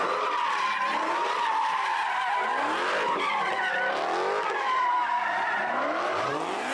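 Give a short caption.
A Dodge muscle car doing donuts: its tyres squeal without a break, wavering in pitch.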